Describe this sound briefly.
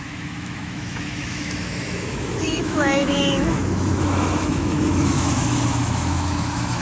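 Road traffic outside: a vehicle passing.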